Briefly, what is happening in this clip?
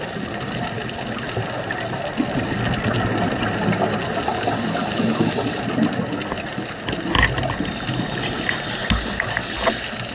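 Muffled underwater sound through an action-camera housing: scuba regulator breathing.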